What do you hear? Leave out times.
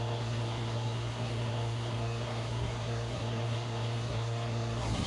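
Drain jetter's engine running steadily.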